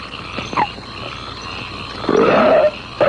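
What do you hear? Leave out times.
Men belching over and over: about a dozen short burps at uneven gaps.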